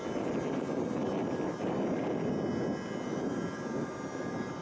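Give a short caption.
Heavy diesel engine running.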